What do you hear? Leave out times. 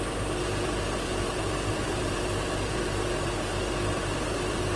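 2024 Honda Pilot TrailSport's V6 engine idling steadily, a constant hum. The engine is stuck running after a remote start and cannot be shut off, an electrical fault the dealer blames on water in the wiring harness.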